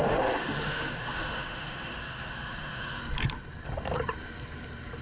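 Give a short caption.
Scuba diver breathing through a regulator underwater.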